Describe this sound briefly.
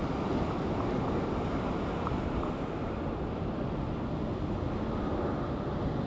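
Sea waves breaking and washing over a rock ledge, a steady rushing noise, with wind buffeting the microphone.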